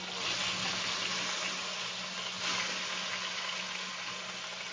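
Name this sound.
frying fish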